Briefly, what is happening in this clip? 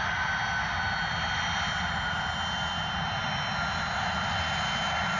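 Pilatus PC-24 business jet on the runway, its twin Williams FJ44 turbofans running with a steady layered whine over a low rumble. Some of the whine tones fall slowly in pitch, and the rumble strengthens as the jet comes close.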